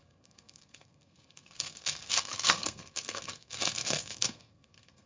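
Foil wrapper of a Topps Pristine soccer card pack crinkling and tearing as it is ripped open by hand, from about one and a half seconds in until nearly four and a half seconds in.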